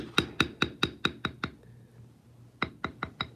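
Mallet striking a checkered round bevel stamping tool on damp tooling leather: a run of about nine quick sharp taps, roughly four to five a second, a pause of about a second, then four more taps. The bevel is being used as a lifter, raising the edges of the flower petals.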